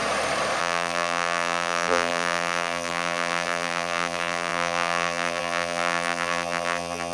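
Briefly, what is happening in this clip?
Tractor engines running. First a Case IH Puma idles while its trailer tips a load of chopped maize.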